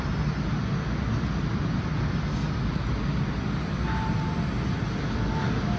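Steady low rumble of an underground metro platform with a Rotem K-Train standing at it just before it pulls out, with a couple of brief faint tones about four and five seconds in.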